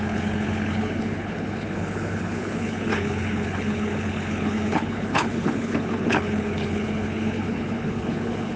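Komatsu WB140-2 loader backhoe's diesel engine running steadily while the backhoe digs, with a few short knocks in the middle.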